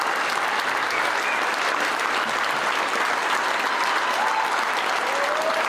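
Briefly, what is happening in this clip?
Large audience applauding steadily, dense clapping with a few faint voices calling out in the crowd.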